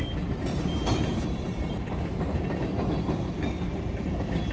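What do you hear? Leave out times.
Freight cars of a long mixed freight train rolling past: a steady rumble of steel wheels on the rails, with high-pitched wheel squeals coming and going.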